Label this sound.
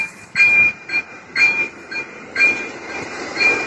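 level crossing bell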